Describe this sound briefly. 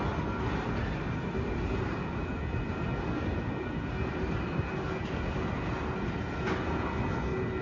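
Freight cars of a slow-moving Union Pacific train rolling past, a steady rumble of wheels on rail.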